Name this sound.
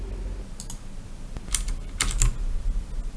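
computer mouse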